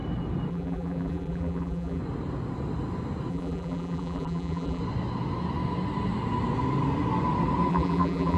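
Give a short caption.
A Taiwan Railway electric train running up an underground station platform, its rumble growing louder as it nears.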